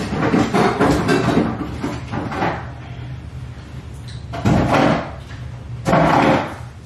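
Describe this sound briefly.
Cupboard doors and drawers opening and closing, with knocks and clatter as things are put away.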